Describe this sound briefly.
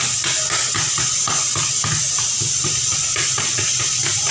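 Hands working oiled msemen dough strips on a granite countertop: scattered soft sticky clicks and taps over a steady hiss.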